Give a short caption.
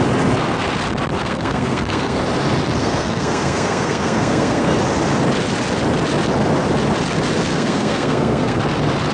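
Outboard motor running at a steady speed, with wind buffeting the microphone and water rushing past the hull.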